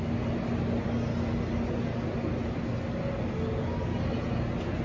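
Steady low rumble of an underground subway station, with a constant low hum running through it and no rise or fall in level.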